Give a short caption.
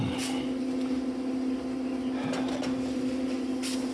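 Steady hum throughout.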